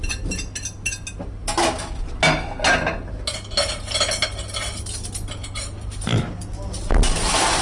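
Sparse diner foley: light clinks and taps of crockery and cutlery, a single sharp knock about six seconds in, and a longer papery rustle near the end as a menu is handled.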